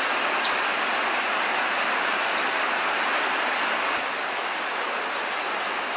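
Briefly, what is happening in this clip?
Steady rain falling, an even hiss of drops on hard surfaces with scattered light ticks.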